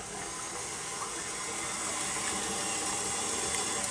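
KitchenAid stand mixer running with its wire whisk beating egg whites in a stainless steel bowl: a steady whirring hiss that grows slightly louder as the whites turn foamy.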